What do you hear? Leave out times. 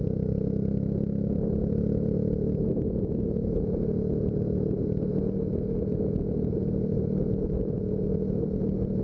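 Yamaha Factor 150 motorcycle's single-cylinder four-stroke engine running at a steady cruise, heard from the rider's seat through the camera's own microphone, its pitch holding even throughout.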